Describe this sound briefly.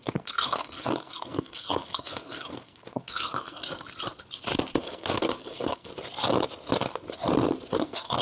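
Close-miked freezer frost crunching as it is bitten and chewed: a dense, rapid run of crisp crunches with no pause.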